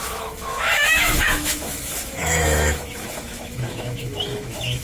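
A chicken clucking and squawking, loudest about a second in, followed by a short low-pitched call about half a second long.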